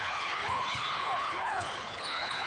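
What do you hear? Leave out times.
Din of an indoor volleyball game in a large gym: many players and spectators calling out over one another.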